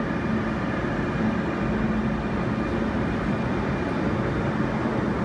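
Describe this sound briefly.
Barcelona Metro train at an underground platform.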